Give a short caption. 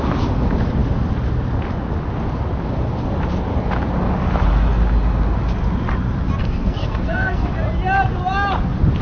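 Steady low outdoor rumble at the seaside.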